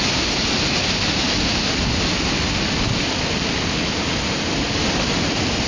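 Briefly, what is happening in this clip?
Rough storm surf breaking and rushing over the beach and rocks: a steady roar of churning waves.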